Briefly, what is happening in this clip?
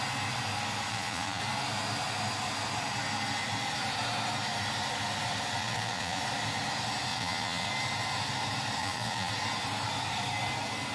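Handheld hair dryer running steadily, blowing air through a dog's thick fur.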